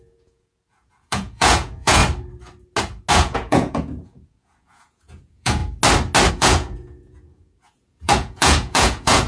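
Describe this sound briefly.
A small hammer strikes the cracked steel deck of a walk-behind lawn mower in quick runs of three to five blows with short pauses between them. Each blow is a sharp metallic bang with a brief ring from the deck.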